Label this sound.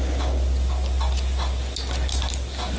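nail stamping tools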